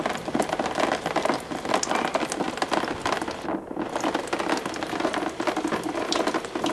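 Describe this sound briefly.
Water leaking down from the balcony above, where frozen pipes gave way, pattering and splashing steadily onto surfaces and into a plastic tub.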